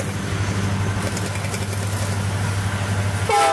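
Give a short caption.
Freight trains passing close by.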